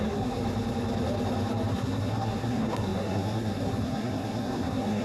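Engine idling steadily, with one sharp click about three seconds in.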